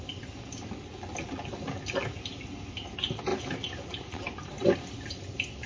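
Mr. Coffee drip coffee maker brewing: coffee trickling into the glass carafe with scattered drips and small gurgles, one louder gurgle about four and a half seconds in.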